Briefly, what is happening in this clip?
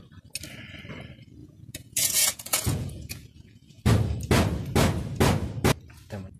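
Wood ash being scraped and scooped into a coconut-shell half: a series of short, irregular gritty scrapes and knocks.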